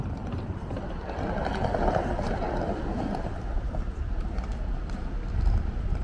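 Outdoor street ambience: wind buffeting the microphone with a fluctuating low rumble, over a murmur of people's voices and passing traffic.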